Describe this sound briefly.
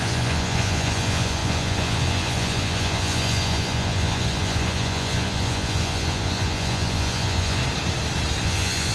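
Freight train behind a VL11 electric locomotive rolling steadily past: a continuous rumble of wagon wheels on the rails, with faint high wheel squeals at times.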